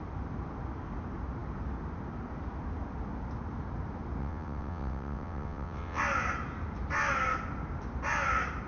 Seraing, Belgique - Abandoned factory
Recorder left alone on the top of the furnaces of this abandoned coke plant. Everything is rusted and very old. General ambiance of the plant, with distant calls from the crows.